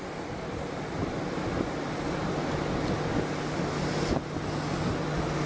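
Wind buffeting the microphone in gusts on an open ship's deck, over a steady low hum that grows stronger from about halfway through.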